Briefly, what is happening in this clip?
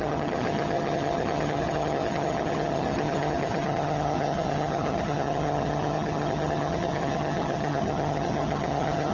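An engine running steadily at one constant speed, with an even, unchanging hum.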